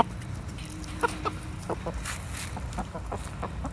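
Chickens clucking quietly, a few short separate calls, from a small flock of Rhode Island Red and silkie hens.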